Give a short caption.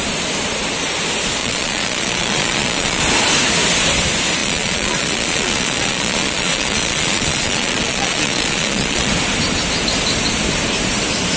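Bono tidal bore surging onto the bank.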